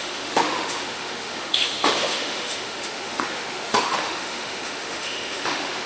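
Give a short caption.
Tennis ball being struck back and forth in a rally on an indoor court.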